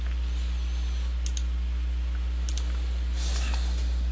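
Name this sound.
computer keyboard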